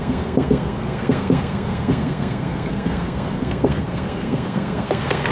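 Marker writing on a whiteboard: a run of short, separate pen strokes and small ticks as a word is written out.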